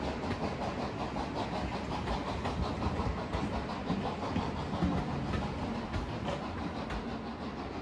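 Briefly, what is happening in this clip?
Train of passenger coaches rolling past close by, the wheels clattering over the rail joints in a fast run of clicks.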